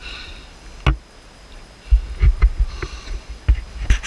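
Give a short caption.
Knocks and low thumps on a moving action-camera microphone, with wind rumble.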